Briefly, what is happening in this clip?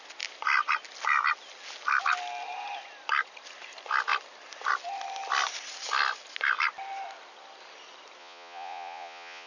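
Ducks quacking.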